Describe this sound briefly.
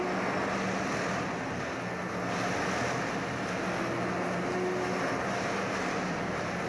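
Track maintenance machine working on the ballast, its engine and machinery running steadily with a low hum.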